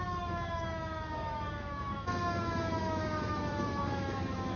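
Fire engine siren sounding one long tone that slides slowly and steadily down in pitch, over a low engine rumble.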